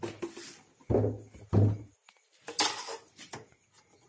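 Steel ruler being handled against a plywood speaker cabinet: two knocks about a second in, then a brief metallic clatter a little before the three-second mark.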